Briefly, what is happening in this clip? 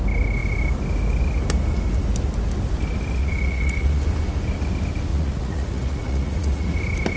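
Crickets chirping in short trills at one steady pitch, over a low rumble, with scattered faint crackles from a campfire.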